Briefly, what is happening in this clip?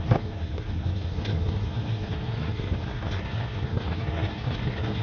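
Automatic car wash heard from inside the car.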